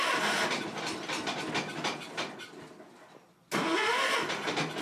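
Old Ford tractor engine being cranked on choke for a cold start. There are two tries, each starting suddenly with a rising whine and fading out over a few seconds. The second comes about three and a half seconds in.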